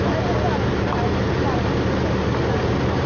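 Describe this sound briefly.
A low, steady engine hum.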